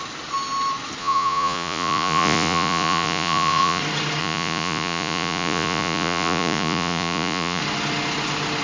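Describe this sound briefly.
Rear-loader garbage truck.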